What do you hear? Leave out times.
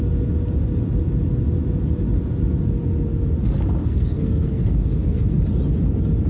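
Airliner cabin noise on final approach: a loud, steady rumble of engines and airflow with a constant hum.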